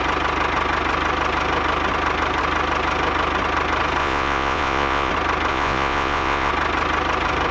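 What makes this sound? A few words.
motor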